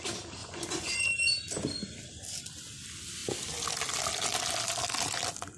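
Hot, thick gongura-leaf curry poured from a metal wok into a pot, a gushing splash of liquid lasting a couple of seconds. Before it come a few clanks of metal with a brief ring as the wok is lifted off the fire.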